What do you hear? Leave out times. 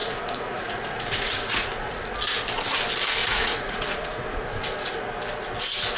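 A foil pack of Panini Mosaic soccer cards crinkling, and the cards being flipped through and stacked on a table, in several short bursts of rustling and clicking.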